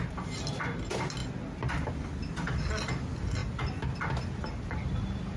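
Heavy butcher's cleaver chopping pieces of goat head on a wooden log chopping block: irregular sharp knocks, the loudest about a second in and again near the end.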